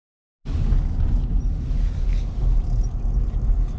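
Silence for about the first half second, then the steady low rumble of a moving vehicle heard from inside its cabin: engine and road noise while driving.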